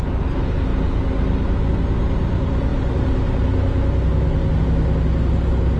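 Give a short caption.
Grain semi truck's diesel engine running under way, its pitch rising and falling now and then.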